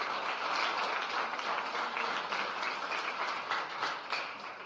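Audience applauding: many hands clapping in a dense patter that begins to thin out near the end.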